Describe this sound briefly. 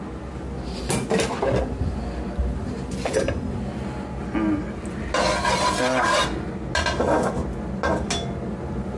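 Cookware and utensils handled on a stove: scattered metal knocks and clinks of a pan and cutlery.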